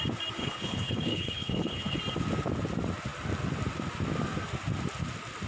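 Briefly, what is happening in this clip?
Heavy rain pouring onto a street, a dense steady hiss with uneven low rumbling.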